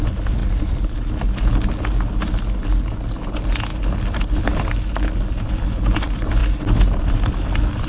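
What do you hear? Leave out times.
Mountain bike rolling along a gravel trail: tyres crackling over loose stones, with many scattered clicks and rattles over bumps. A steady low rumble of wind on the action camera's microphone runs underneath.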